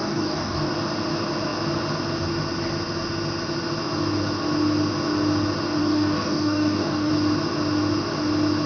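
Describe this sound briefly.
CNC milling machine cutting metal under flood coolant: a steady spindle whine and cutting noise over the hiss of coolant spray.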